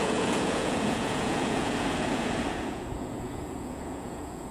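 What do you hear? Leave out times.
Double-stack intermodal freight train rolling past: a steady, loud rumble and clatter of well-car wheels on the rails.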